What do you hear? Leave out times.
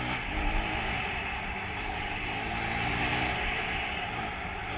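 Trail motorcycle engine running under way, revving up and easing off as it is ridden, heard from the rider's helmet camera with heavy low rumble.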